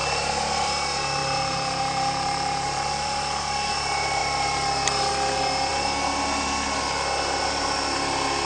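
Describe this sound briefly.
Align T-REX 450 electric RC helicopter flying low: the steady high whine of its electric motor and gears over the whir of the rotor blades, the pitch drifting slightly as it manoeuvres.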